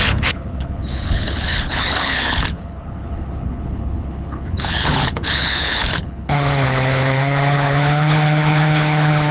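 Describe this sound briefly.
Cordless drill running in several short bursts.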